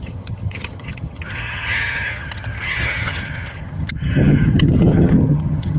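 Two harsh bird calls about a second apart, then a louder low rumble in the last two seconds.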